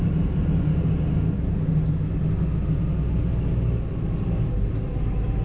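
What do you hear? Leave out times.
Fendt Favorit 818 tractor's diesel engine running steadily under way, a continuous low drone heard from the cab.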